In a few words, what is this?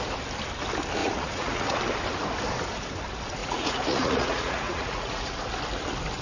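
sea waves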